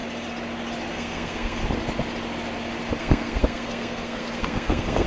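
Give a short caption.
Trane heat pump outdoor unit running in heat mode: a steady hum from the unit with the whir of its three-blade fan.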